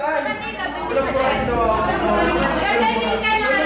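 Speech only: several voices chattering over one another.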